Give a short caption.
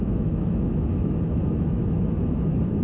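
Cabin noise of an Airbus A319 on its takeoff roll and climb-out, heard at a window seat over the wing: the engines at takeoff thrust and the air rushing past make a loud, steady low rumble.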